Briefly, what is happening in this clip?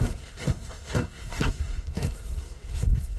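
Shells of hard-boiled eggs cracking and crackling as they are peeled by hand.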